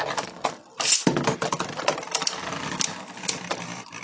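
Beyblade Speed Storm spinning tops in a plastic stadium: a second top is ripped from its launcher about a second in, then a rapid run of plastic-and-metal clicking as the two tops spin, clash and skid against each other and the stadium floor.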